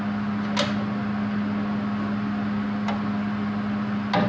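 Steady machine hum, broken by three sharp metal clicks of a hand tool against the steel frame rail; the last, near the end, is the loudest.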